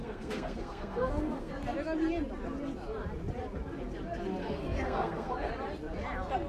silent landscape garden, Ryoanji, Kyoto - several hundred years, fifteen stones, counted again and again